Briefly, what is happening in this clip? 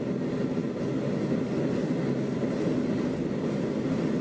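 Steady engine and road noise of an armored military vehicle driving, heard from inside the vehicle, with no sudden bangs or impacts.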